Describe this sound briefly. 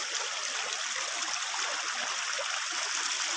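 Steady, unbroken rushing noise of running water.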